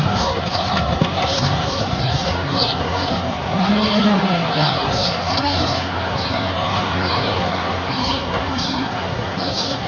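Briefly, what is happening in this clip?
Small engine of landscapers' power equipment running steadily, its pitch drifting slowly up and down.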